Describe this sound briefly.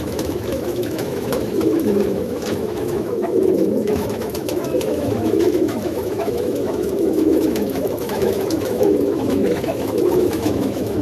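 A flock of domestic pigeons cooing, many low calls overlapping into a steady, unbroken chorus.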